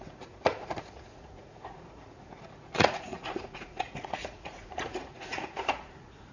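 Cardboard packaging handled: a white paperboard box opened from the side and its inner tray slid out, giving a sharp knock under a second in, a louder one about three seconds in, then a run of small taps and scrapes.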